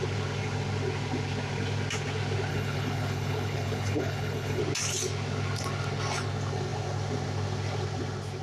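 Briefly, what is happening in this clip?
Cooking spoon clinking and scraping against a metal kadai as diced pumpkin is stirred.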